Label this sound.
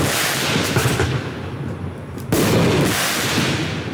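fireworks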